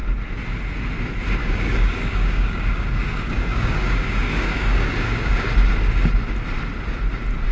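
Wind rushing over the microphone of a camera on a moving bicycle: a steady low buffeting rumble with a hiss over it.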